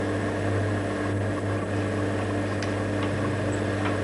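Steady low electrical hum with hiss, with a few faint light ticks in the second half.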